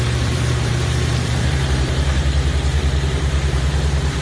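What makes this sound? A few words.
outboard motor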